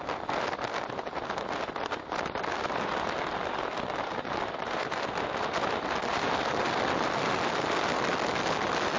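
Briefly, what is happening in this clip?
Wind rushing over the microphone of a camera on a moving motorcycle, mixed with riding noise.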